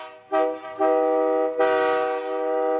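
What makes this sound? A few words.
train horn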